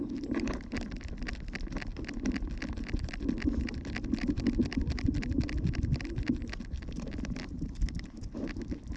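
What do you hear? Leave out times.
Rubbing and rattling handling noise from a camera strapped to a Yorkshire terrier's harness as the dog trots on a lead, with a rapid patter of movement.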